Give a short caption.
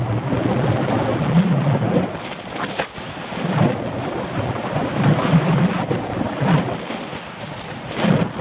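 Wind buffeting the microphone of a handlebar-mounted camera on a moving bicycle: an uneven rumble that surges and eases.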